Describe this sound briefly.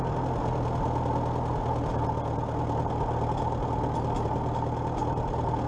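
1941 Case SC tractor's four-cylinder engine starting: a few light clicks and rattles of the controls.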